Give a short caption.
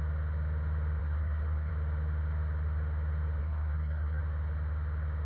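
Single-engine light aircraft's piston engine and propeller droning steadily in flight, heard from inside the cockpit as a low, even hum.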